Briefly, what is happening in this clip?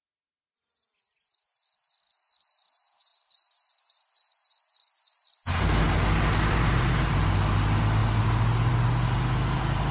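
Crickets chirp in a fast pulsing rhythm that grows louder.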